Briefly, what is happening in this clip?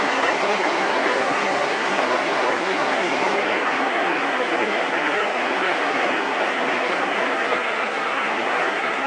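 Steady rushing of a mountain river flowing over rocks and riffles. Its tone changes abruptly a few times.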